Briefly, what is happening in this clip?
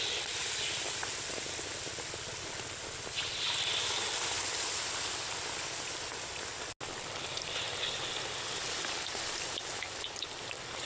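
Battered pork ribs deep-frying in a wok of hot oil.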